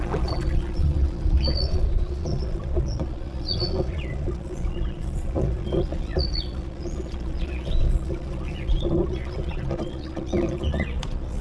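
Torqeedo Ultralight electric outboard on a kayak running with a steady hum. The hum stops about ten seconds in and comes back at a lower pitch near the end. Small birds chirp repeatedly over it, with a few light knocks.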